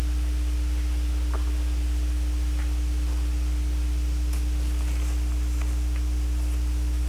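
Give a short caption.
Steady low electrical hum with a fainter, higher steady tone above it, unchanging throughout.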